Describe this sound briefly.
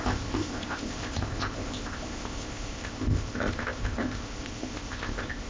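Water dripping inside a Bosch dishwasher's tub while the spray arms are still: scattered faint drips and clicks over a low rumble from the machine.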